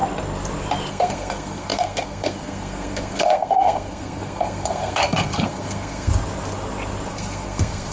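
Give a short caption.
Stainless steel mixing bowl knocking and clinking as bread dough is mixed by hand, with a plastic measuring jug and spoon being handled.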